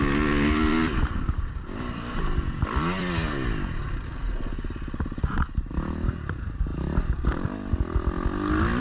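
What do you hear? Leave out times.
Dirt bike engine on the move, its revs climbing and falling over and over through the throttle and gears.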